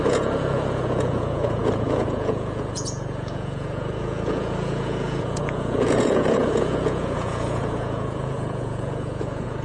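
Honda scooter's engine running steadily at low riding speed, with road and wind noise, a few light clicks and clatters, and a louder burst of rumbling noise about six seconds in.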